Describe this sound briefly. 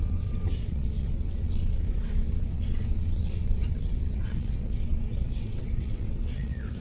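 Outdoor ambience: birds chirping in short calls and faint insect ticking over a steady low hum.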